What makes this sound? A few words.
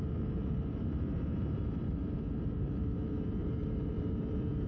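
jet engine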